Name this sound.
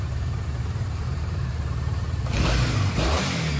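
motorcycle engine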